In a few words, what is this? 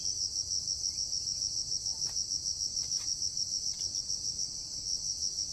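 insects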